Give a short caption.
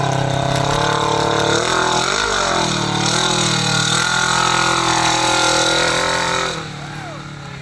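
Polaris RZR XP 1000's parallel-twin engine revving hard under load as the side-by-side churns through a deep mud hole.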